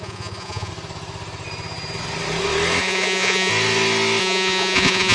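Motorcycle engine idling with an even pulse, then revved up about two seconds in and held at higher revs, raising the charging voltage that feeds a power inverter.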